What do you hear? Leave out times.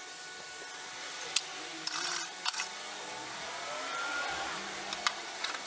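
Scattered light clicks and knocks of a steel ratchet being handled and set down on a wooden workbench, over a steady background hum.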